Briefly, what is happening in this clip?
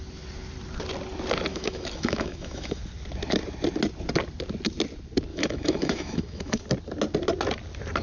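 Clear plastic tackle box being handled.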